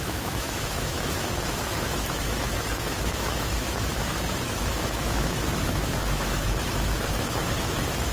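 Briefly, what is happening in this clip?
Steady rain, a dense even patter, with a few low rumbles.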